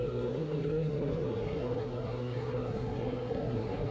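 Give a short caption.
Kawasaki Nippon Sharyo C751B metro train's traction motors whining as the train accelerates, several tones climbing steadily in pitch over the rumble of the running train. This is the strong robotic motor sound of this car.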